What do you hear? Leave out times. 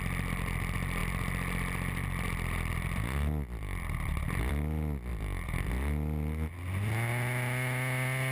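DLE 30cc single-cylinder two-stroke gas engine of a large RC Beaver model, heard from an onboard camera close to the engine.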